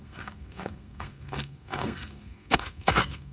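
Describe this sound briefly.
Metal digging spade chopping and scraping into dry, stony soil.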